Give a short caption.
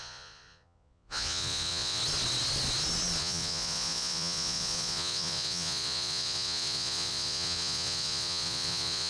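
Small drone's electric motors and propellers running very loudly, heard from the camera on the drone itself: a high steady whine over a lower hum.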